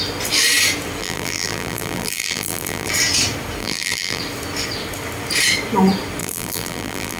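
Short, crisp rustles and scrapes come at irregular moments, roughly one a second, as dry rice paper is handled and chopsticks pick up food to fill a roll.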